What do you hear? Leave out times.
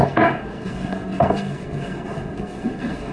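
Long, thin wooden rolling pin rolling baklava dough out thin on a floured wooden board.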